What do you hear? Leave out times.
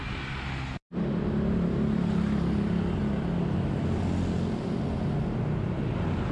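Road traffic heard from a moving bicycle: cars and motorcycles running close by, with a steady low engine hum.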